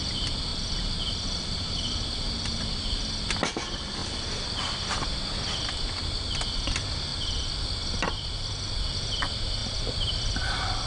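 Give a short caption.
A steady, high-pitched chorus of insects, with a few sharp knocks and clicks scattered through it.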